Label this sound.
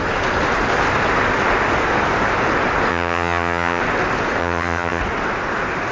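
applause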